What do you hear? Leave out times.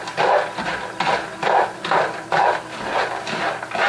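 Bread croutons being stirred in a nonstick frying pan with a nylon slotted spoon.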